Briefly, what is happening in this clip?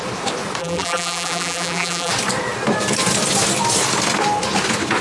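Dishes being washed at a kitchen sink: tap water running in spells, with plastic containers and a pot knocking and clattering against the sink several times.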